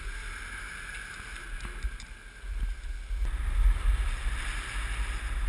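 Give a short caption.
Wind buffeting an action camera's microphone and a snowboard sliding over packed snow.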